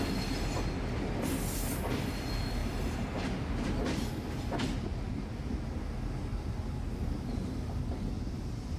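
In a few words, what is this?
diesel locomotive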